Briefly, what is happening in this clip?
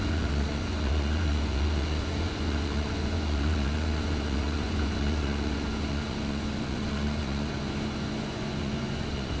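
Cessna 172's piston engine and propeller running steadily in cruise, a constant drone heard inside the cabin.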